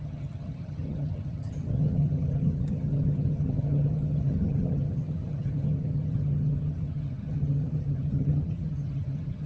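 Thunder rumbling: a deep low rumble swells suddenly about one and a half seconds in, rolls on with slow surges for several seconds, then gradually fades near the end.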